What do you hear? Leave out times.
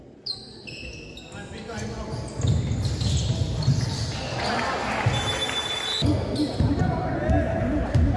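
Indoor basketball play on a wooden court: the ball bouncing and players' feet striking the floor, with shoes squeaking and indistinct shouting from players and spectators, all echoing in the large hall.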